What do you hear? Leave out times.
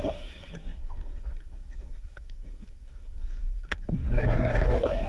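A scuba diver breathing underwater.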